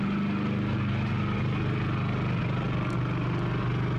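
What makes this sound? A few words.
generator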